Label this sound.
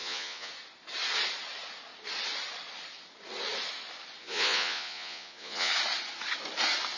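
rake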